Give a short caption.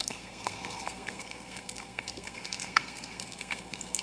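A Maltese dog gnawing a chewy rawhide, pork hide and chicken mini bone: faint, irregular clicks and crunches of teeth working the hide, with a few sharper ones.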